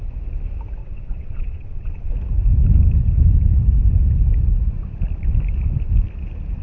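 Wind buffeting the microphone outdoors on open water: a low, blustery rumble that grows stronger about two seconds in and eases off again near the end.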